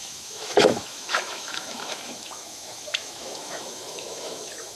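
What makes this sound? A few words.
wood knock, water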